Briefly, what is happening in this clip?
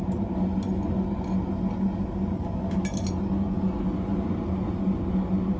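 Hand hammer striking a chisel held in tongs to cut into a red-hot steel bearing ring on a small steel anvil: sharp metal-on-metal strikes, spaced irregularly.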